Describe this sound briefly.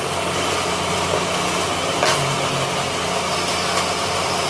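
Knife cutting into a parcel's plastic and tape wrapping: a few short crackles and clicks over a steady low background rumble.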